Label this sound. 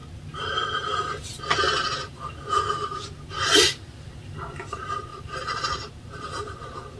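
breathing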